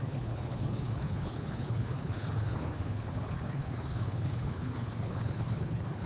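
Steady low background hum, with faint short high chirps now and then.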